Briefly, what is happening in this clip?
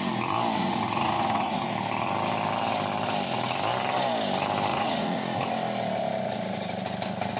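Two-stroke chainsaw engine running, its pitch rising and falling as it is revved.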